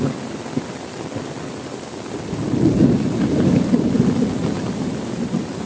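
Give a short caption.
Heavy rain falling steadily.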